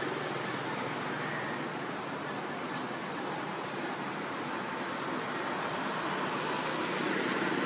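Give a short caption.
Steady outdoor background noise, an even hiss-like wash with no clear single source.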